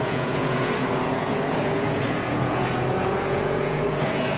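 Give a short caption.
A pack of stock cars racing around an oval short track, several engines running at once with their pitch rising and falling as cars accelerate and pass by.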